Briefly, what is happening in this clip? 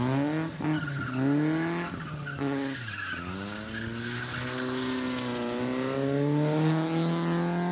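Car engine revved hard while the tyres squeal in a doughnut spin.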